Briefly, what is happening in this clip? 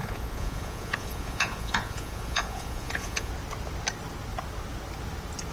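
A spoon clinking against a glass jar of chia pudding: about ten light, sharp clicks at irregular intervals.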